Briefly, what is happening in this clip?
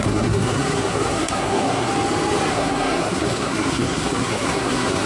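Street-food stall ambience.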